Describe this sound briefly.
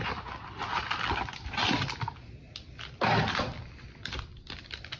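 A cardboard trading-card blaster box being torn open, and its packs and cards handled: cardboard tearing, packaging crinkling, and cards tapping and sliding against each other. A run of sharp clicks and taps.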